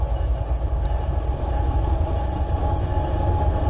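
Freight train led by CSX GE Evolution Series diesel locomotives approaching at close range: a deep, steady engine rumble that grows louder as the lead unit draws near.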